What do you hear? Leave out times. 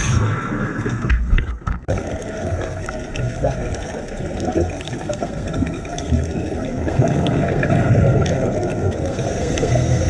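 Underwater sound through a dive camera housing: a scuba diver's regulator breathing.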